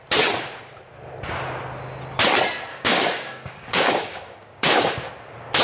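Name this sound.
shotgun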